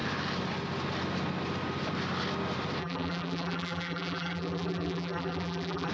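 Steady engine drone of fire apparatus running their pumps, under a rushing hiss of hose streams spraying water onto the fire.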